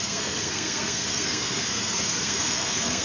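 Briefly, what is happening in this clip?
Steady background noise: a constant hiss over a low rumble, unchanging throughout.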